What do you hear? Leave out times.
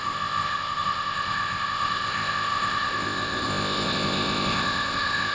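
Trex 450-class electric RC helicopter in flight, heard from a camera on its frame: a steady high motor and gear whine over rotor noise.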